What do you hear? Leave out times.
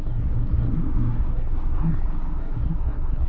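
Car engine and road noise heard from inside the cabin.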